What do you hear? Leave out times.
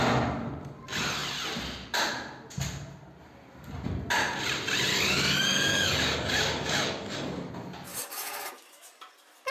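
Cordless screwdriver driving screws into a gypsum board ceiling, in several short runs.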